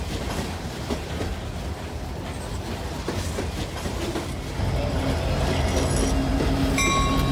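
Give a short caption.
Norfolk Southern local freight train of boxcars and covered hoppers rolling past close by: a steady rumble and clatter of wheels on the rails.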